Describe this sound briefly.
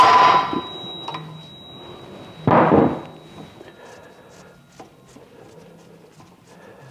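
Metal clanks and clinks from hand tools and the crankshaft's steel trigger wheel as the wheel is unbolted and taken off.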